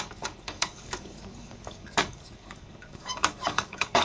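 Wooden spatula knocking and scraping against the pan while stirring a thick milk-powder peda mixture, with irregular clicks several times a second.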